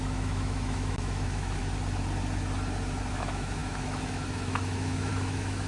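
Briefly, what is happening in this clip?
An engine idling steadily, a low, even hum.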